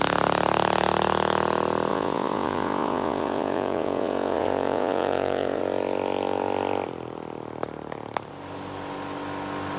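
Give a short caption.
Predator 212 single-cylinder engine with a Stage 2 kit, on a small Chinese ATV, running and being throttled.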